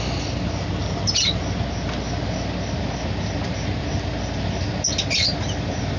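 Lovebirds squeaking: a short burst of high squeaks about a second in, and a louder cluster about four and a half seconds in, over a steady low hum.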